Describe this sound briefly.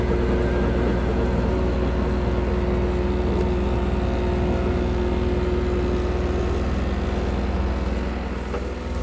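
Diesel engines of a John Deere compact track loader and a mini excavator running steadily while the excavator, chained to the loader's front, swings the loader around on ice.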